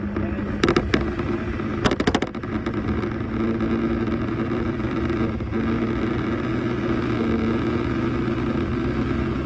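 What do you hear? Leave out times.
Arora scooter's engine running steadily under way, with road and wind noise.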